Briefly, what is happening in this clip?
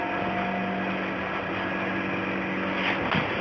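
A steady electrical-sounding hum made of several even tones, with a few short clicks and knocks scattered through it.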